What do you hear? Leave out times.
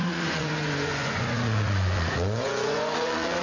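Lada Niva engine revving hard again and again while the car is bogged in the mud trying to climb out.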